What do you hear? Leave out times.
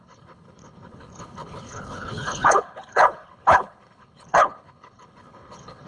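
A dog barking.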